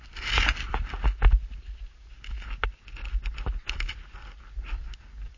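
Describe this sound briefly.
Footsteps crunching and scuffing irregularly through snow, with a low wind rumble on the microphone.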